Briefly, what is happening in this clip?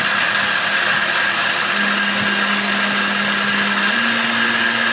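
Grizzly G0704 benchtop milling machine, CNC-converted, running its spindle at just over 1,000 RPM while a quarter-inch end mill cuts a circular pocket in polycarbonate, taking 2 mm deep passes. A steady machine noise.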